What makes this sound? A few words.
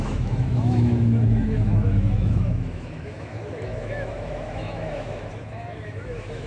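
car engine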